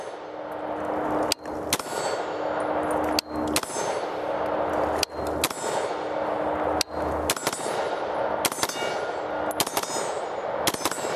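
AR-15 in 5.56 fired in quick double taps, about six pairs of sharp shots, with a steady ringing tone hanging on between them.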